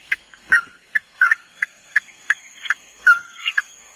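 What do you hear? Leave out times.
Crake calling.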